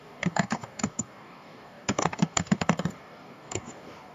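Typing on a computer keyboard: two quick runs of keystrokes with a pause between them, then a few scattered key presses near the end.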